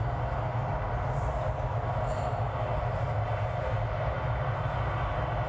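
Steady low rumble with a noisy band above it, the sound of passing vehicle traffic in an urban soundscape.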